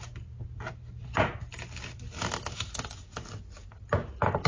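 Kitchen knife cutting jalapeño peppers on a plastic cutting board: one sharp knock a little over a second in, faint scraping and ticks, then a quick run of knocks near the end.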